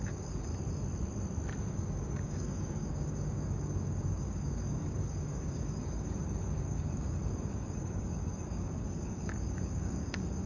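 Crickets chirping steadily in a high, pulsing trill over a constant low rumble, with a few faint clicks.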